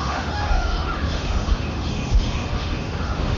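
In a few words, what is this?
chirping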